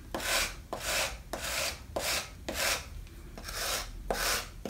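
Surform rasp scraping across the bottom of a clay bowl in short, even strokes, about two a second, shaving the clay to shape the base.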